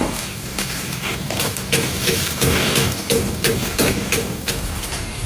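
Cucumber vines and leaves rustling, with irregular small clicks and snaps as cucumbers are picked by hand.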